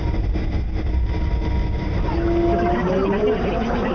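Steady low rumble of a moving electric train. About two seconds in, several whining motor tones start rising in pitch as it accelerates.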